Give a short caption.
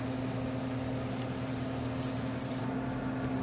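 Steady mechanical hum from a running appliance or ventilation unit, with a few faint clicks and rustles.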